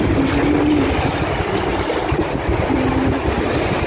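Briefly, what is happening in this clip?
Shallow sea water lapping and washing close to shore, with wind buffeting the microphone.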